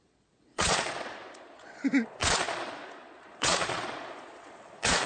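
Remington 11-48 16-gauge long-recoil semi-automatic shotgun fired four times in quick succession, about a second and a half apart, each loud report trailing off into an echo.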